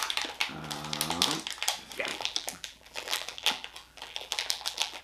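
A plastic snack wrapper crinkling and crackling as it is picked and pulled at by hand, trying to tear it open. About a second in there is a short, low pitched hum.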